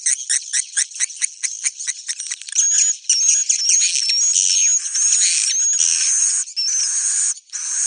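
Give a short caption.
Swiftlet roosting-call lure recording ('suara inap') of edible-nest swiftlet calls, used to keep swiftlets settled in a swiftlet house.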